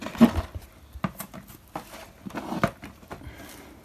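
Cardboard box and plastic blister packaging of a toy being handled and opened: a few light, scattered clicks and faint rustles.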